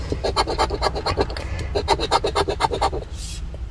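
A coin scraping the latex coating off a scratch-off lottery ticket in quick back-and-forth strokes, several a second, stopping about three seconds in.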